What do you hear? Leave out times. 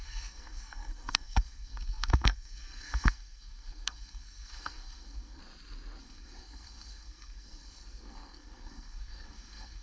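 Steady low rumble of wind and motion noise on a camera microphone during snowboarding.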